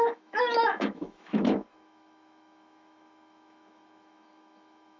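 A person's voice yelling in three short high-pitched cries over the first two seconds, then near silence with only a faint steady hum.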